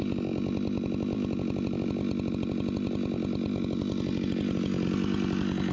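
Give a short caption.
Gas chainsaw cutting into the base of a large redwood trunk.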